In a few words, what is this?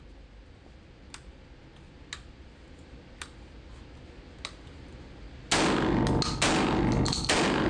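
shotgun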